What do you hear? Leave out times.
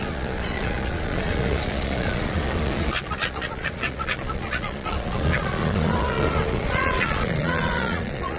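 Black-headed gulls calling in a flock.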